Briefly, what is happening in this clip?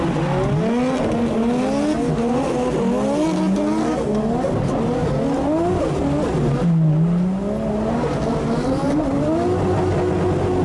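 Turbocharged RB25DET straight-six of an R33 Nissan Skyline, heard from inside the cabin, revving up and down over and over as the throttle is worked while drifting.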